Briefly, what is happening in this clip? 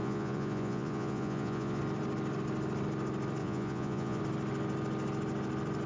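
Robinson R44 Raven helicopter heard from inside the cabin: the piston engine and rotors make a steady drone with a stack of even tones as it climbs after lift-off.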